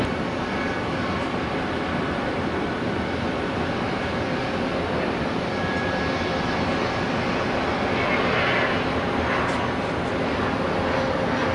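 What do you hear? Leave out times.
Jet airliner engines running at high power: a steady roar with an engine whine that glides slowly down in pitch.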